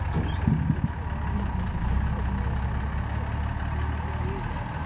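Unimog off-road race truck's engine running at low revs as it crawls over a dirt mound, with a few louder thuds about a second in.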